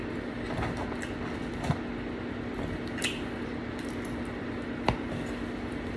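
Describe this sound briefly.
A person chewing food close to the microphone, with scattered wet mouth smacks and clicks over a steady low hum.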